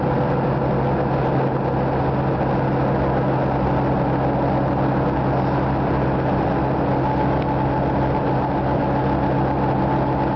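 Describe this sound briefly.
Transit bus engine and cabin noise heard from inside the bus as it drives at a steady speed: a loud, even drone with a constant low hum.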